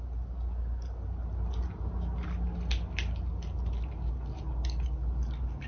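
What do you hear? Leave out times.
A person chewing and biting into battered fried lobster tail close to the microphone: crunching and wet mouth smacks, heard as many short, irregular clicks.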